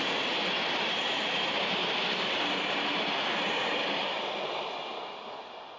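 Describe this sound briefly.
Freight train of flat wagons hauled by a class 740 diesel locomotive passing close.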